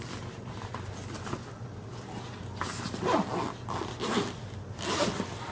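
Zipper on a Canon camera backpack being pulled open in a few short rasping strokes in the second half, amid the rustle of the bag's nylon fabric being handled.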